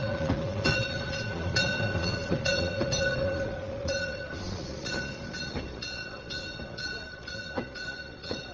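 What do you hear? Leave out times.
Steam train hauled by locomotive 99 7203 rolling past and away, its wheels clicking over the rail joints at a steady beat, with a steady high-pitched squeal.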